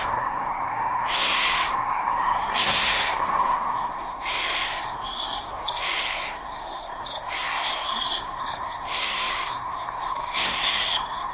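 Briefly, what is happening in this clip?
Rainforest insect chorus: a high, rapidly pulsing insect trill.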